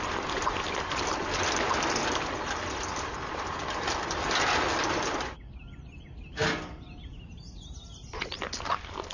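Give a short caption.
A miniature toy cement mixer's drum turning with gritty cement mix inside, making a steady rushing rattle with scattered clicks.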